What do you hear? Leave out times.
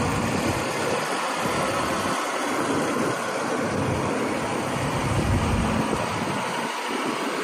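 Mercedes-Benz 560SL's V8 engine idling steadily, heard from outside the car.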